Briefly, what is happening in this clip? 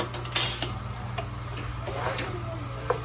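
Wooden spatula stirring and scraping a shredded bamboo-shoot and vegetable filling in a pot, with scattered knocks of the wood against the pot. A steady low hum runs underneath.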